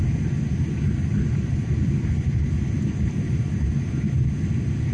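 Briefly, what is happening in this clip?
Steady low rumble of an airliner in flight, heard from inside the passenger cabin: engine and airflow noise, even and unchanging.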